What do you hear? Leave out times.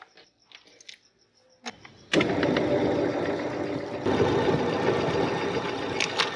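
A few light taps of chalk sticks being handled.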